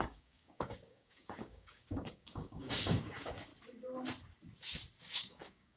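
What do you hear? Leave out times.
Microphone and pulpit handling noise.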